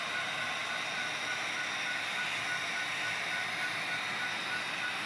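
HO scale model trains running, a steady hissing rush with a thin high whine and a faint tone pulsing several times a second.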